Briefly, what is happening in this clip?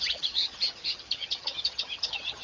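Wetland bird chorus from a recreated reedbed soundscape. It opens with fast, high chirping trills.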